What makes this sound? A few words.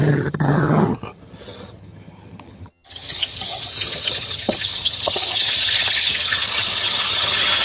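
frying food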